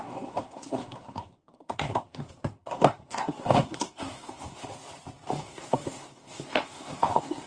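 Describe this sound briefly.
A cardboard shipping box being opened and crumpled packing material rustled and pulled out of it, with irregular crinkling and scraping, and light knocks of cardboard.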